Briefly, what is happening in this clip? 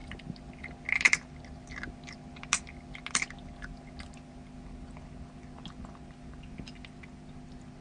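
Bengal kitten chewing dry kibble from a shallow dish: scattered crunches and clicks that come in clusters with quieter gaps between, over a steady low hum.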